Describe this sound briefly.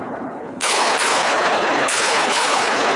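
Handgun shots fired in three quick strings of several shots each.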